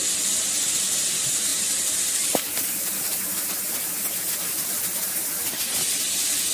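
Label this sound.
hiss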